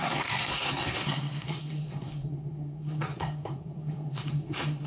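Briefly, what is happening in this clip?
Teaspoon and paper sachet of baking powder handled over a mixing bowl: irregular light clicks and taps of the spoon, with crinkling of the packet.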